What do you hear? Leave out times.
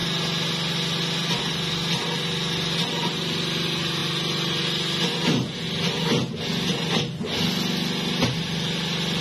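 Sheet-metal press brake running with a steady mechanical hum while plate is bent.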